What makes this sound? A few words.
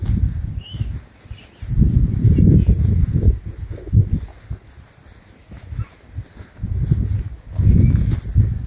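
wind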